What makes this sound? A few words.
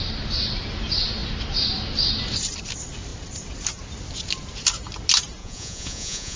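bird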